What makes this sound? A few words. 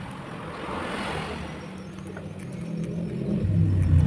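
engine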